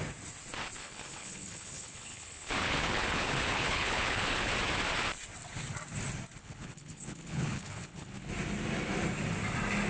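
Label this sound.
tire air leak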